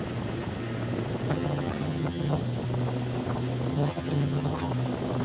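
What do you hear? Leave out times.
A motor running steadily with an even hum.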